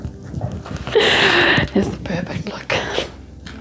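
A woman's breathy, whispered laughing, with a loud breathy burst about a second in, and a few light clicks of tarot cards being handled.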